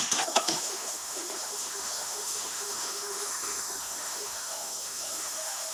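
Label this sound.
frying halwa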